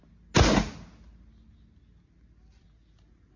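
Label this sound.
shotgun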